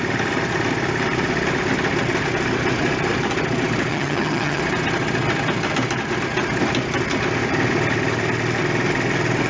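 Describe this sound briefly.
Air-cooled two-stroke twin engine of a 1978 Jawa 634 350 motorcycle running at a steady idle.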